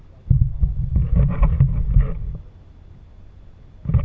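Water sloshing and knocking against a kayak's hull close to the bow, a low rumbling rush that starts suddenly about half a second in and fades after about two seconds.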